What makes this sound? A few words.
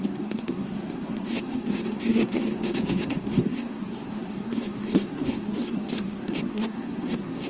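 pen on paper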